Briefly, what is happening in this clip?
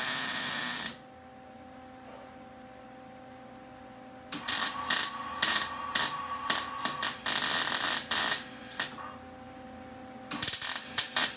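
Wire-feed (MIG) welder arc crackling and sizzling as the accelerator pedal bracket is welded to a VW Bus panel.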